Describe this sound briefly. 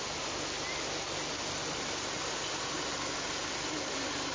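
Water pouring from the cave roof and splashing into a hot-spring pool: a steady rushing splash.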